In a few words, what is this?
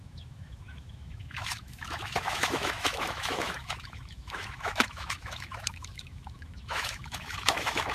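water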